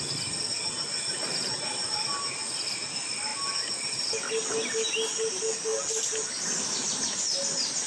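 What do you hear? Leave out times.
Tropical rainforest ambience: steady high-pitched insect trilling with scattered bird calls.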